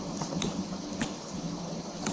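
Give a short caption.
About six sharp, irregularly spaced clicks from a stylus tapping on a pen tablet while handwriting.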